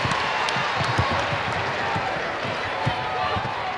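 Basketball being dribbled on a hardwood court, a scatter of short thuds, over a steady arena crowd murmur.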